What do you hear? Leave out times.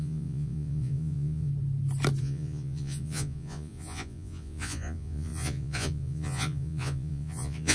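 Stiff trading cards being flicked through by hand, making faint scattered clicks and snaps as cards are slid off the front of the stack, over a low steady hum.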